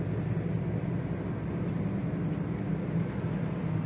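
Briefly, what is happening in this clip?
Boat engine running steadily, a low, even drone heard from on board.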